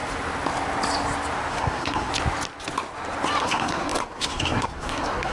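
Tennis balls struck by rackets and bouncing on a hard court: a handful of sharp, separate pops in the second half. Shoes scuff on the court between them.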